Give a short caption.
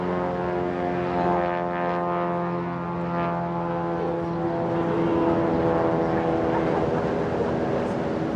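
A droning engine.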